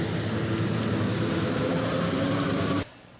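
Steady low rumble of distant road traffic, with a faint hum, that cuts off suddenly about three seconds in, leaving near silence.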